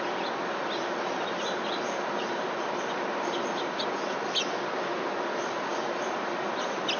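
House finches chirping: short, high chirps scattered throughout, the loudest about halfway through and a quick cluster near the end, over a steady background hiss.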